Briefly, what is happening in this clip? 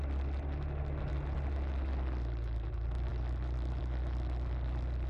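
Arctic Cat ATV engine running steadily while riding.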